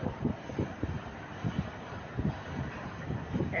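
Steady rumbling background noise with scattered short knocks, and a voice calling out briefly near the end.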